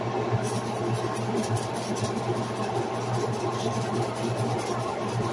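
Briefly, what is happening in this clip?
Creole seasoning shaken from a shaker can onto raw beef neck bones.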